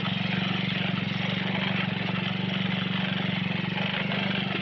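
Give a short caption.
Motorcycle engine running at a steady speed while riding, with a steady hiss of wind and road noise over it.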